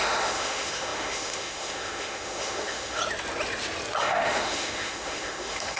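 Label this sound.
plant rustling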